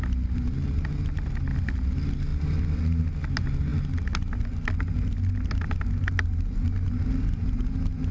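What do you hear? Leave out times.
Side-by-side UTV's engine running steadily, heard from inside the cab, its pitch shifting a little with the throttle as it drives over a rutted dirt trail. Scattered short knocks and rattles come through throughout.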